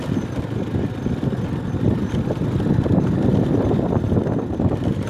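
Motorcycle engine running as the bike rides slowly over a rough gravel road, with a steady low rumble of wind on the microphone.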